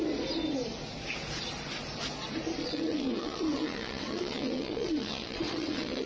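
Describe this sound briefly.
A flock of fantail pigeons cooing, their low, rolling coos repeating and overlapping throughout.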